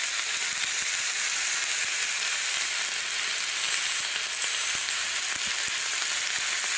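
Hot metal ball sizzling steadily among water beads, the water in the beads boiling off where they touch it, with a few faint pops.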